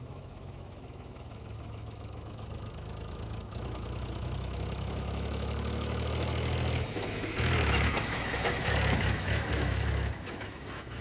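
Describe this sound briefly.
JCB 3DX backhoe loader's diesel engine working under load, its pitch dipping and recovering several times as the loader scoops and lifts soil.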